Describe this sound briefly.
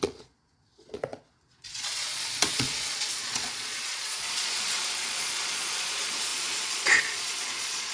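A few light knocks.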